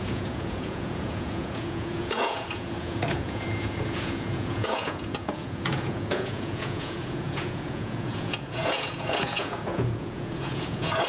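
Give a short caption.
French fries tossed and tipped into a stainless-steel mixing bowl, rattling and clattering against the metal in irregular bursts, over a steady low hum of kitchen equipment.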